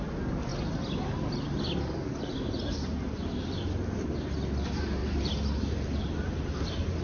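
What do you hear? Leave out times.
Small birds chirping in short, quick notes again and again over a steady low rumble.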